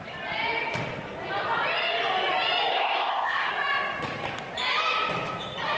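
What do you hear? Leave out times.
Many voices of spectators and players shouting and cheering in an echoing gymnasium during a volleyball rally.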